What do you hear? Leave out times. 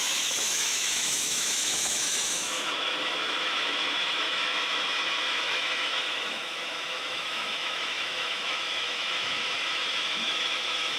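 Steam locomotive Caledonia, a Dübs-built 0-6-0 tank engine, venting steam: a loud, steady hiss that starts abruptly.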